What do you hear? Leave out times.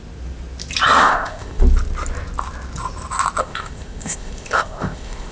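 Close-miked eating sounds: a person chewing and biting sticky, chewy food, with irregular wet mouth clicks and a few louder bites.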